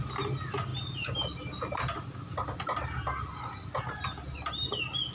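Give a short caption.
Light, irregular metallic clicks and taps of a hex key working the clutch adjuster on a Yamaha Sniper 150's clutch. Birds chirp in short bursts in the background over a low steady hum.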